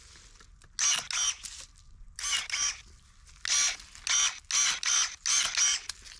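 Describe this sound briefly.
Battery-powered electric pruning shears working.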